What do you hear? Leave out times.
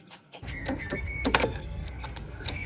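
Hooded crows' claws tapping and scraping on a metal ledge as they walk and peck, a quick run of sharp clicks, with birds chirping throughout.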